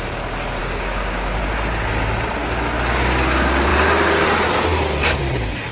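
A motor vehicle's engine running steadily under road noise. There is a short knock about four and a half seconds in, and the low engine hum drops away near the end.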